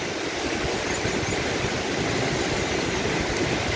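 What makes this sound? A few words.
river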